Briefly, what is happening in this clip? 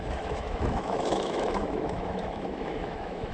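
Riding noise of a Specialized Turbo Levo electric mountain bike on rough forest singletrack: the motor's whine rising and falling, the bike rattling and knocking over the ground, and wind rumble on the microphone.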